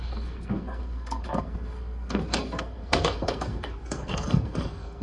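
Fifth-wheel RV entry door and footsteps on its fold-out metal entry steps while going inside: a run of knocks and clicks starting about half a second in, thickest a little after two and a half seconds in.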